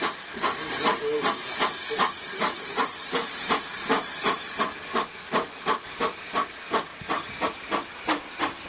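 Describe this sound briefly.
Steam saddle-tank locomotive pulling away with a train, its exhaust chuffing in a regular beat that gradually quickens as it gathers speed.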